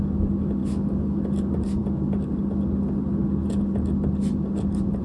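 Pen writing on paper: faint, irregular scratching of handwriting strokes, over a steady low hum.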